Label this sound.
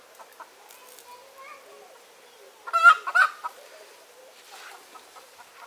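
chicken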